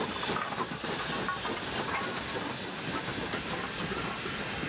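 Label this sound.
steam locomotive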